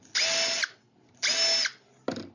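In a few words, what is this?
drill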